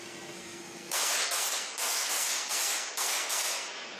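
A quick string of about seven pistol shots at irregular spacing of roughly a third to half a second, each crack ringing off the walls of the indoor range, typical of a Steel Challenge string fired at steel plates.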